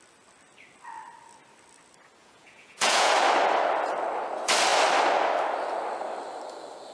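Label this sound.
gunfire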